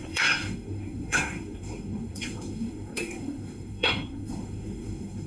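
Metal fork clinking and scraping on a plate of pasta, about five sharp separate clicks spread over several seconds, the loudest about half a second in. A faint steady low hum runs underneath.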